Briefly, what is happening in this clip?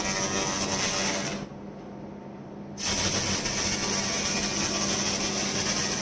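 A handheld 1000 W continuous laser cleaning gun firing on rusty steel plate, burning off the rust: a steady high hiss over a low machine hum.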